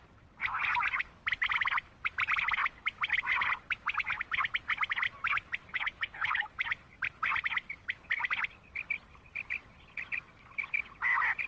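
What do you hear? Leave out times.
Common quail calling: rapid short notes repeated in dense runs with brief pauses between them. This is a lure call meant to draw in male quail.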